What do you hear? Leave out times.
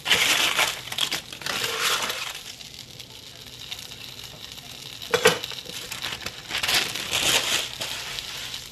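Crumpled aluminium foil and parchment paper crinkling and rustling in several spells as they are handled.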